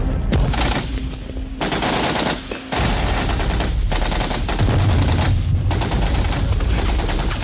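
Gunfire in a battle: scattered shots at first, then continuous rapid machine-gun fire from about three seconds in.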